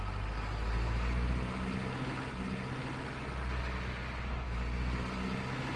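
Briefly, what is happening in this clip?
Heavy diesel truck engine sound running and revving up and down.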